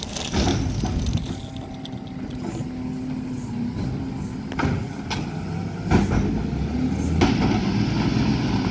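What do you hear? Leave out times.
Side-loading garbage truck's diesel engine running steadily at a stop while its arm lifts and empties wheelie bins.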